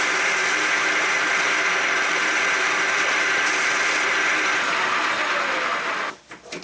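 Metal lathe turning a forming die, running steadily with several held whining tones under the noise of the cut. The sound cuts off sharply about five and a half seconds in, followed by a few light knocks.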